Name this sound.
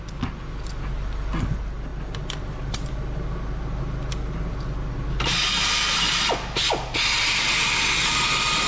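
air ratchet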